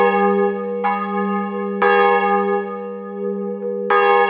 Rue de l'Abbé Fleury, Saint-Victor-de-Buthon, France - St-Victor de Buthon - Église St-Victor et St-Gilles
St-Victor de Buthon (Eure-et-Loir)
Église St-Victor et St-Gilles
Volée cloche 2